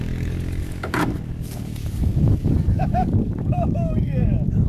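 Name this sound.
ATV engine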